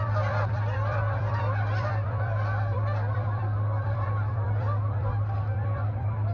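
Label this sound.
geese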